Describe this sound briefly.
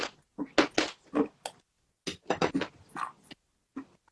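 Chunks of eating chalk being bitten and chewed.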